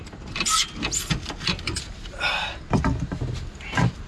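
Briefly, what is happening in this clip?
Pliers working at a brass fitting on copper pipework: an irregular run of small metallic clicks, scrapes and knocks.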